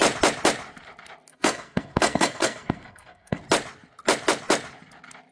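Guns firing in rapid strings: more than a dozen sharp shots in quick clusters of two to four, with short pauses between the clusters and a brief echo after each shot.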